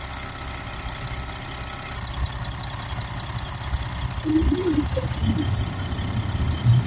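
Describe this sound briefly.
Audi 3.0 TDI V6 diesel engine idling steadily.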